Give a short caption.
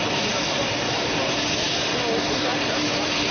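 Steady aircraft engine noise, a continuous rush with a constant hum, with indistinct voices of people nearby.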